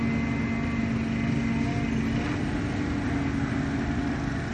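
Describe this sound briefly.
Volvo EC290B LC excavator's diesel engine running steadily under load as the machine digs and swings.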